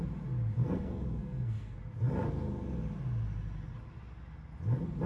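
2019 Dodge Charger Scat Pack's 392 HEMI V8 revved in park through Dynomax Race Bullet mufflers: four quick throttle blips, each rising in pitch and falling back toward idle, heard from inside the cabin.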